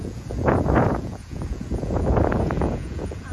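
Wind buffeting the microphone in gusts, with a few bird chirps near the end.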